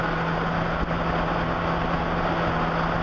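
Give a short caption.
Jet ski engine running steadily at cruising speed.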